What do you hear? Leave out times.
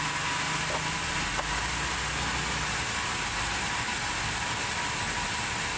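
Sawmill vertical band saw running, its blade ripping through a log fed along the table.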